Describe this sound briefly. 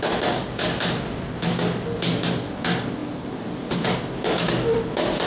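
Quick, irregular clusters of sharp metallic clicks and taps from pliers working against the aluminium bottom frame of a glass partition.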